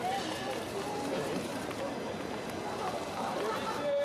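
Voices calling out in short bursts over steady outdoor street noise.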